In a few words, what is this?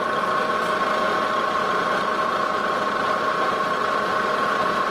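metal lathe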